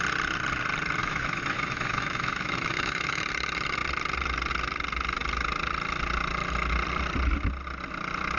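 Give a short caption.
Onboard sound of a racing go-kart's engine running hard around a dirt oval.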